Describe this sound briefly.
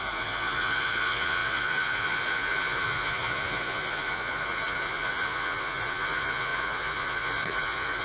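Steady rush of flowing river water.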